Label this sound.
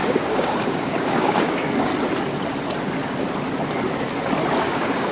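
sea waves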